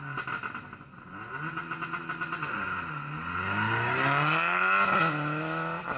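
Rally car on a gravel stage: the engine revs drop as it slows for the corner, then climb steeply under hard acceleration as it passes, loudest about four to five seconds in with gravel spraying. Near the end the revs cut sharply twice as it shifts up and pulls away.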